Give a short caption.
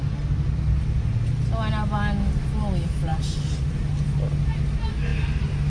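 Steady low rumble of a car heard from inside the cabin as it creeps through traffic.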